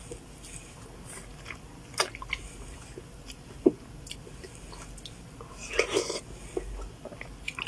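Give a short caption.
A person biting and chewing soft melon slices close to the microphone: faint chewing with irregular short clicks and mouth smacks scattered throughout.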